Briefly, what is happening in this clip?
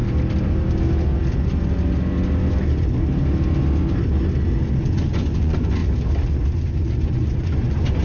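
Rally car engine heard from inside the cabin, revving up and easing off through the gears as the car runs a gravel stage. Sharp clicks of gravel strike the car throughout.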